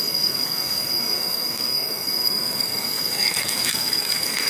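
Forest ambience: a steady high-pitched insect drone over a hiss, with a few sharp crackles and snaps of leaf litter and twigs being handled near the end.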